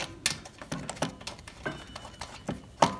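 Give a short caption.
Irregular light metallic clicks and taps as screws are fitted by hand into a pressure washer pump housing.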